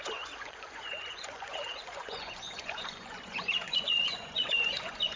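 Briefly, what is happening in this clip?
Small songbirds calling in quick groups of sharp chirps.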